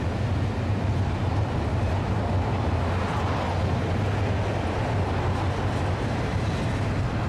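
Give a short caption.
Double-stack intermodal container well cars rolling past at close range: a steady rumble of steel wheels on rail.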